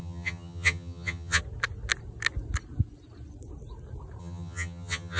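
A mole chewing roots: a run of sharp, crisp clicks, about three a second, with a short pause a little past the middle, over a steady low rumble.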